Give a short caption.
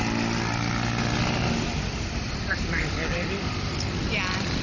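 Road traffic: vehicle engines running past.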